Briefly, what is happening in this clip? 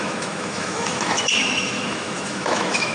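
A tennis rally heard faintly from high in the stands.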